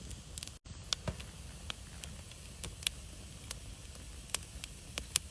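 Wood fire of split logs burning briskly, crackling with many scattered sharp pops over a steady low rumble.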